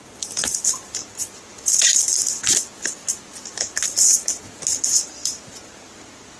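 Paper leaflet and cardboard box handled by hand: scattered rustles and crinkles of paper with a few light knocks, busiest about two to three seconds in, then quiet for the last second or so.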